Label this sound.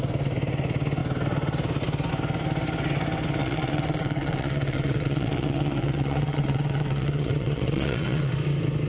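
dirt bike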